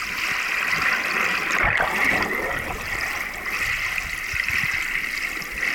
Val Rosandra. Underwater - Val Rosandra.
Underwater recording of the river Rosandra.